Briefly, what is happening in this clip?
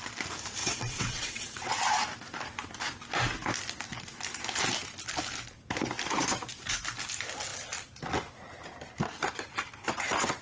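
Plastic shrink wrap crinkling and tearing as a sealed trading-card box is opened, with cardboard and foil packs being handled.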